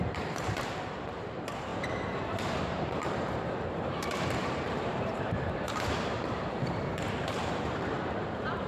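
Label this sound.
badminton racket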